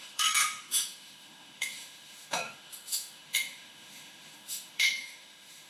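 Spoon clinking against a glass jar and glass bowl while scooping dry rolled oats: about ten sharp, irregular clinks, some ringing briefly, the strongest near the start and about four and a half seconds in.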